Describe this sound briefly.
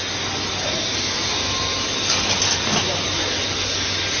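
Steady mechanical hum of a packaging-machine workshop with a low constant drone.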